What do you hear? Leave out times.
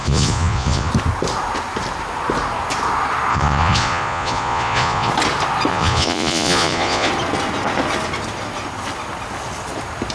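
Scattered clicks, knocks and footsteps on a concrete shop floor, with three short squeaks standing out.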